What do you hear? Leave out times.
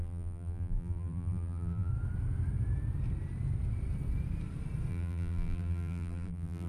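Electric stand mixer running, its motor giving a steady low hum as the dough hook works flour, egg and crushed ice into a stiff bread dough.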